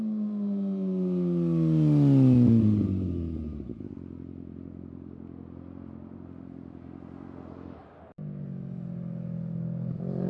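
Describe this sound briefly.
Sport motorcycles passing one after another through a bend, about five in all.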